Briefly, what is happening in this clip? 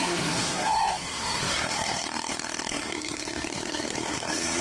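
Small minibike engine running as the bike is ridden, its pitch rising and falling with the throttle.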